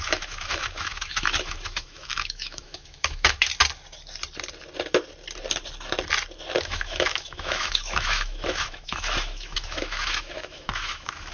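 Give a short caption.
Close-miked crunching and crackling of ice, powdery frost and small ice cubes, with fingers scraping through the frost in a plastic tub. Dense crackle throughout.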